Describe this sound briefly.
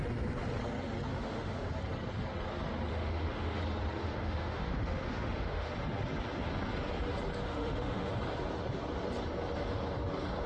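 Helicopter flying overhead.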